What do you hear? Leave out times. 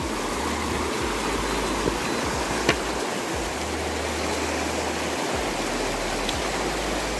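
Steady rush of stream water flowing over rocks at the top of a waterfall.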